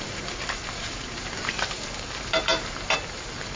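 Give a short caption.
Battered fish fillets sizzling steadily in oil on a flat-top griddle.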